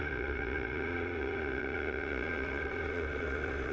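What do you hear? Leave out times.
Deutz-Fahr Agrotron X710 tractor's diesel engine pulling a sled at full load, heard from on board.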